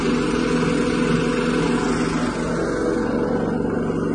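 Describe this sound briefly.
A 6.5 hp petrol engine driving a rice-husk grinding mill, running steadily under a loud hiss from the mill.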